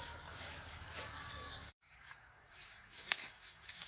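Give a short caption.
Steady high-pitched chorus of insects at dusk.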